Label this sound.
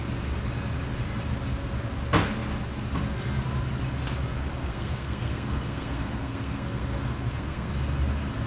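spray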